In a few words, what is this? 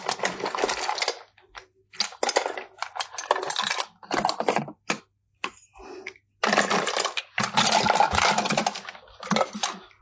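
slime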